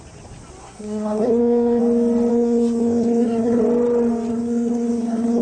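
Conch-shell trumpets (horagai) blowing long, steady notes at two different pitches together. They start again about half a second in, after a short lull.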